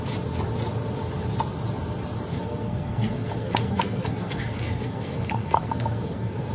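Knife and hands working fish on a cutting board: scattered light clicks and scrapes over a faint steady hum.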